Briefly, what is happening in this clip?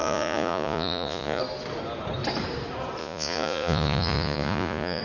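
Indoor football in a sports hall: the ball being kicked and bouncing off the hard floor, short high sneaker squeaks and players' shouts, all echoing in the large hall.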